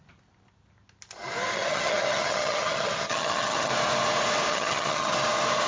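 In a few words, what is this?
hair dryer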